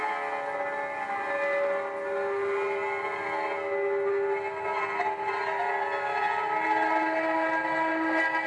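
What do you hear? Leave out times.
Long held tones from the exposed strings of a stripped piano frame, sustained by small devices pressed onto the strings.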